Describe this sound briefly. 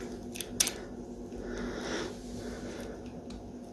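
Small clicks and ticks of fingers handling a remote lockout cable and its clamp on the top-cap lever of a RockShox SID suspension fork. There are a few short, sharp clicks.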